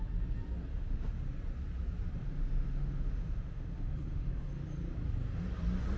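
City street traffic noise: a steady low rumble of road vehicles, swelling a little near the end.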